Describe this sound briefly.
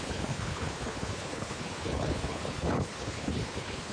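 A tall waterfall's water rushing steadily as a dense, even noise, with brief low gusts surging through it now and then.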